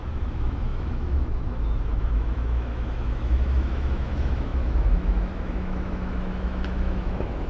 Kaunas, Lithuania, morning town
microphones in the open window of hotel. morning in the town